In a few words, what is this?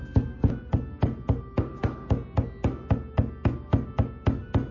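cleaver chopping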